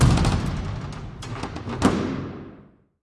Sound effects > Other
Closing large metal door-002
bunker, clang, closing, door, echoing, fortress, gate, heavy, industrial, large, metal, resonant, scraping, sealing, secure, slam, thud, vault